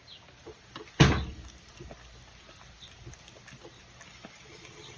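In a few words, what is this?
faucet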